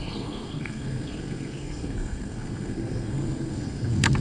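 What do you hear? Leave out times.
Outdoor ambience with birds chirping and trilling.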